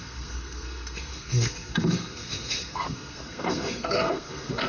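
Small steel pistol parts and a thin hand tool clicking and clinking against each other as they are handled, in several separate light knocks, the loudest about two seconds in and a quick cluster around four seconds.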